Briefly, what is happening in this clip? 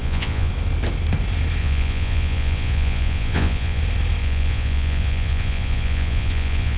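A winch hauls a steel bulkhead vessel up a dockyard slipway on a wire rope.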